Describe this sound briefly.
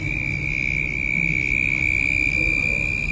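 Insects trilling: one continuous high-pitched tone that holds steady in pitch.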